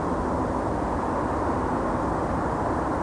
Bluebell Road, Southampton, UK - 005 Cars passing at night